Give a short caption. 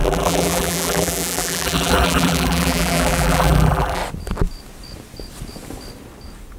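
Kinetic sand being cut with a knife.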